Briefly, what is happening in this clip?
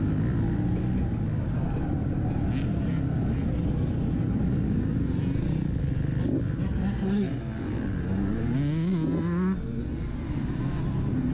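Dirt bike engine running at low speed, mostly steady, with several short throttle blips that sweep its pitch up and back down.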